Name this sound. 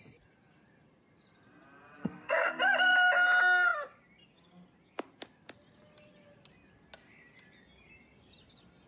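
rooster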